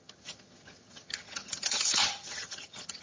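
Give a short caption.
Slime with crumbled eyeshadow powder mixed in, kneaded and squeezed by hand: a run of small, sharp sticky clicks and crackling pops.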